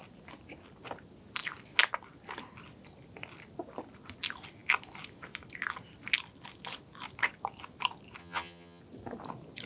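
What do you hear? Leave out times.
A croffle being bitten and chewed close to the microphone: crisp crunches and crackles of the pastry crust.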